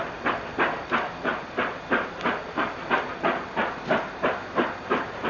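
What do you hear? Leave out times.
Two steam locomotives, NSW C36 class 4-6-0 3642 and C59 class 2-8-2 5910, working hard on a steep climb: a fast, steady beat of exhaust chuffs.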